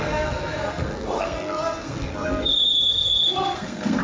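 Voices shouting around the cage, then about three-quarters of the way in a loud, steady, high-pitched signal tone lasting about a second marks the end of the round.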